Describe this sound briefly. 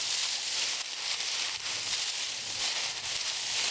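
Dry fallen leaves crackling and rustling as a gloved hand rakes and pushes through a thick layer of leaf mulch.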